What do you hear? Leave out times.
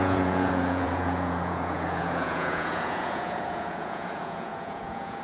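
Twin turbofan engines of a Cessna Citation CJ3+ business jet on landing approach.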